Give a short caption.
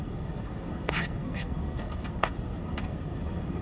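Scattered light clinks and two short scrapes of a metal spoon and a skillet against a metal camp plate, over a steady low rumble.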